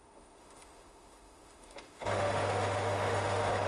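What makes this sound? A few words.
lathe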